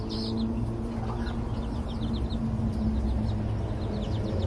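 Serama chicks peeping: runs of short, high, falling peeps, several a second. A low steady hum runs underneath.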